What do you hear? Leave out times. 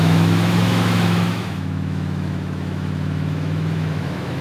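Four-wheel-drive engines revving and labouring as the vehicles crawl through a muddy, water-filled rut, with tyres churning mud and water. The sound grows louder as they come closer.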